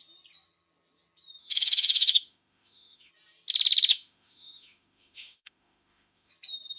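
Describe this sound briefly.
Prenjak lumut bird-lure recording.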